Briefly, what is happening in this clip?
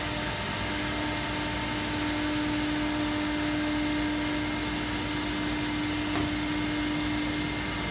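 Multi-spindle CNC router cutting melamine-faced particleboard: a steady, loud spindle whine over the rush of dust extraction.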